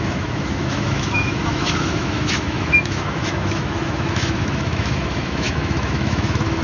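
Steady low rumble of road traffic and a running vehicle engine, with scattered light clicks and two brief high chirps.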